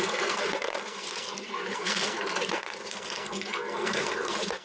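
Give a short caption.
Dillon 1050 progressive reloading press driven by an AmmoBot, cycling.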